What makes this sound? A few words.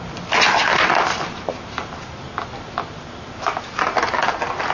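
plastic toy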